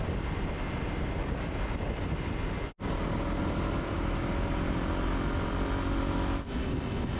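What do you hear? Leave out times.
Motorbike ride in city traffic.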